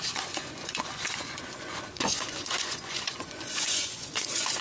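Aluminum foil crinkling and crackling as a foil-lined meatloaf is lifted out of a slow cooker, in a run of sharp, irregular clicks and rustles.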